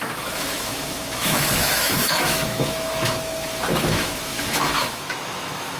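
Cupboard doors and drawers being yanked open during a hurried search: rustling and clatter with several sharp knocks in the middle, over a faint steady tone.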